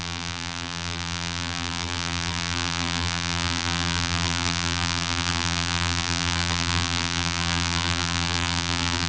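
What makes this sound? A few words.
river rapids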